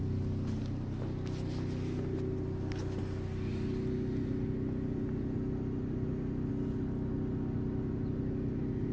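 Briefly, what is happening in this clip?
Car engine idling steadily, a low even hum, with a few light knocks and rustles of handling near the car.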